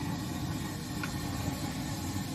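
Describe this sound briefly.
Potato pakoras deep-frying in a large wok of hot oil: a steady bubbling hiss over a continuous low rumble.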